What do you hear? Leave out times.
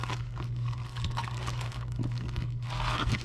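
Clear plastic packaging bags crinkling and rustling in irregular bursts as items are handled and unwrapped, over a steady low hum.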